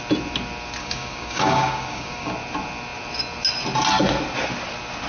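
A few separate metallic clinks and knocks as a brake caliper piston wind-back tool is fitted against a rear disc brake caliper piston, the loudest about one and a half seconds in with a short ringing, and another cluster near the end.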